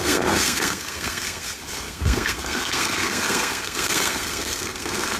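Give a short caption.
A cardboard parcel being opened by hand: packing tape tearing, box flaps pulled open and packing material inside crinkling and rustling in irregular bursts.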